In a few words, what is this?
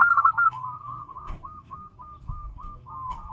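zebra dove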